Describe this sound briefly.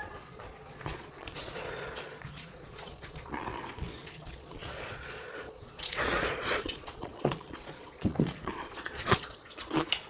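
Two people eating rice and curry by hand from steel plates: close-up chewing, crunching and mouth noises, with irregular short clicks as they eat.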